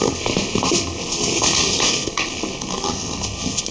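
Thin card being folded and creased by hand: scattered rustles and light taps over a steady background hiss.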